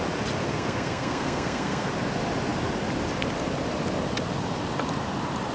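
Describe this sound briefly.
Steady outdoor background rumble, like distant traffic or wind, with a few faint ticks scattered through it. No monkey cries stand out.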